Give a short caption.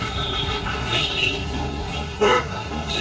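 Road traffic with several short car horn toots, sounding on and off over a steady low rumble of passing vehicles.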